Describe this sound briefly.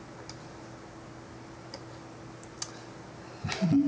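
Computer mouse clicks over a faint steady hum.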